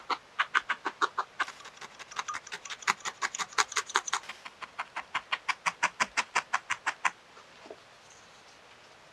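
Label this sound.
felting needle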